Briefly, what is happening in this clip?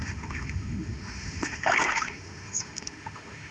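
Shallow ditch water splashing and sloshing as an otter enters and swims.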